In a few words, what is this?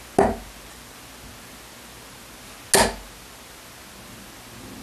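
dart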